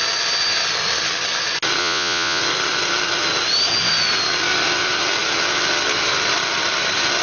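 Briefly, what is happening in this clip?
Knocks and clicks of a brass sheet being clamped and handled on a workbench.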